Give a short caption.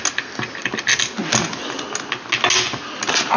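Rapid metallic clicking and clinking of a hand driver turning crankcase bolts into a chainsaw crankcase.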